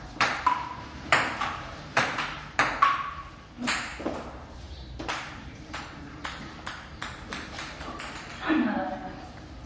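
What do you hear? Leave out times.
A table tennis rally.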